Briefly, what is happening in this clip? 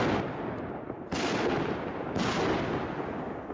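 Two pairs of short low thumps.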